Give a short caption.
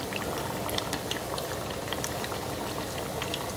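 Beer-battered vegetable slices deep-frying in hot oil in a small pot: a steady sizzle with frequent sharp crackles and pops.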